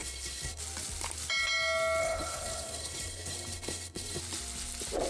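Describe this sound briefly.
Pork, long green beans and red curry paste sizzling in a hot pan as they are stir-fried, with scattered scrapes and knocks of a wooden spatula against the pan.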